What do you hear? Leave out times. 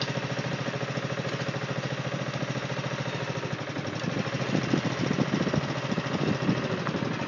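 Craftsman DYT4000 lawn tractor engine running steadily under heavy load while towing a travel trailer.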